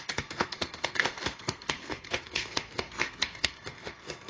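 A deck of tarot cards being shuffled by hand: a quick, uneven run of card slaps and clicks, several a second, as the cards are mixed before the next card is drawn.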